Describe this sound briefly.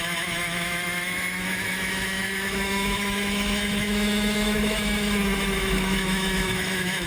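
Onboard sound of a Club 100 TKM 115cc two-stroke kart engine at full racing pace, its pitch climbing steadily along the straights.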